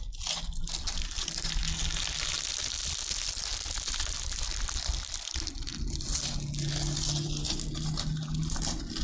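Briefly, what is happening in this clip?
Crunchy bingsu slime being worked by hand, its small plastic beads crackling and crunching in repeated swells that rise and fade.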